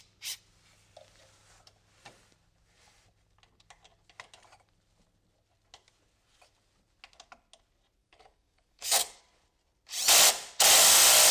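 Light clicks and rattles of a mower belt and pulleys being handled, then a Ridgid 18-volt cordless driver running on an idler pulley's centre bolt in short bursts near the end, the last and longest about a second.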